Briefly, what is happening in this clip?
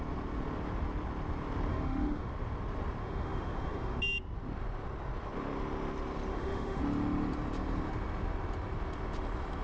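KTM RC390's single-cylinder engine running on the move, its note coming and going as the throttle changes, under heavy wind rumble on the helmet-mounted microphone.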